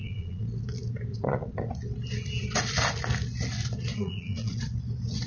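Rustling and crunching of a person getting up and stepping through dry pine straw and leaves, loudest about two and a half seconds in.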